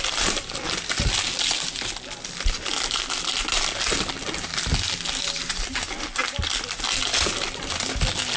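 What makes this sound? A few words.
card pack wrapper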